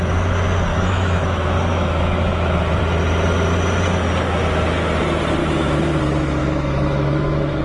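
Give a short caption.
Diesel engine of a TerraGator 3244 six-wheeled slurry applicator running steadily.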